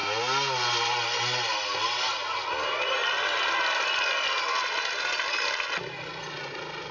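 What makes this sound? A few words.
motorcycle engine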